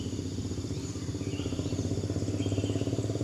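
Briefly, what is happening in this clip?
A steady low motor hum with a fast, even pulse, like a small engine running.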